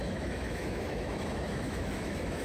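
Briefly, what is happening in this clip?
Freight cars of a mixed manifest train rolling past at close range: steady wheel-on-rail noise.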